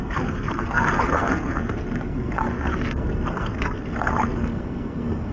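Hands splashing and sloshing in a shallow pool of muddy water, in three bouts, the first and longest the loudest, over a steady low rumble.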